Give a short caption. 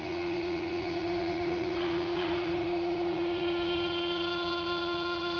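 Spindle of an LY-DFJ-800 CNC stone engraving router running with a steady whine as its bit carves stone.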